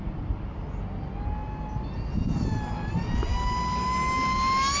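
E-flite UMX F-16 micro RC jet's electric ducted fan whining high overhead. The whine dips slightly in pitch, then rises and gets louder toward the end as the jet flies close. Wind buffets the microphone with a low rumble underneath.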